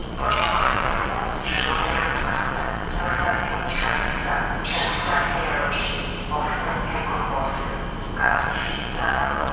departure and arival announcements, water drops, glitchy sound of the train nearby.